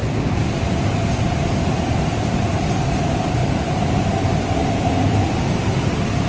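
MTR East Rail Line R-train electric multiple unit pulling out of the platform: a steady rumble with a faint motor whine held at one pitch through the middle.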